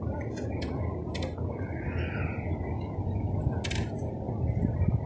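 Steady low rushing of waterfall water, with scattered light clicks and scuffs of footsteps on a wooden boardwalk and two dull thumps near the end.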